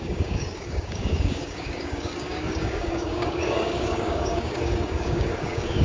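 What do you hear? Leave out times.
Wind buffeting the microphone and tyre noise from a bicycle riding on a paved path.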